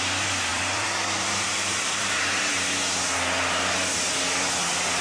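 Modified pulling tractor's engine running loud and steady at full throttle under the load of a weight sled, its pitch sagging slightly as the pull goes on.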